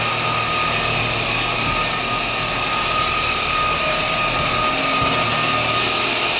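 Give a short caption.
K9 Reliance cordless stick vacuum running over a hard floor.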